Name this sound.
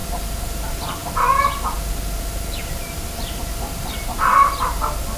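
rooster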